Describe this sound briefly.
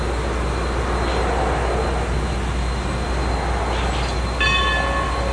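Steam locomotive with steam hissing from its open cylinder cocks as it starts off.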